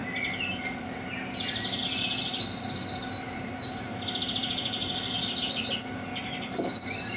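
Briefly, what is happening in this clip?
Songbirds chirping and trilling, several songs overlapping, over a steady low hum.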